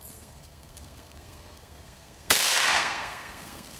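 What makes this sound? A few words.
gunshot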